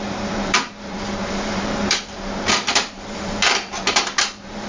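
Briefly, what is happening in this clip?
Kitchen tongs and a spatula clattering against a metal baking tray as ribs are turned over.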